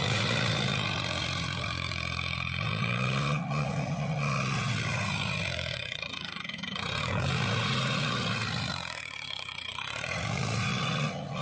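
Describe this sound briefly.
Sonalika DI 35 tractor's diesel engine revved hard again and again.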